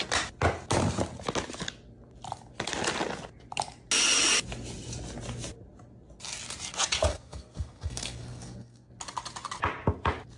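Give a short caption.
Kitchen cooking sounds: a knife chopping red chilli peppers on a wooden cutting board in a run of sharp knocks, clinks of glass bowls and utensils as shrimp are coated in spice, and the hiss of frying oil later on.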